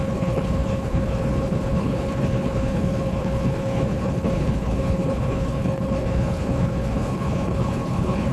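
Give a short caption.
Volvo B7TL double-decker bus under way, heard from inside on the upper deck: a steady low rumble of engine and road with a high whine over it, the "hoover" whine typical of the B7TL, creeping slowly up in pitch.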